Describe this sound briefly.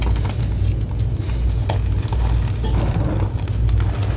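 Hands squeezing, scooping and pressing into a pile of loose crushed gym-chalk and cornstarch powder, a soft crunching texture with many small sharp clicks, over a steady low hum.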